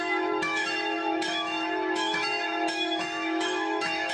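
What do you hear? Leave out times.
Swinging church bells, a tuned set of three (d''–f''–g♯'') cast by the Fischer foundry of Trnava, ringing together in a steady peal of overlapping strikes with long ringing tones. They are heard close up from inside the belfry.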